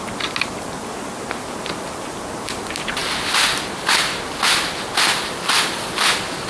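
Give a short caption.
A few light clicks.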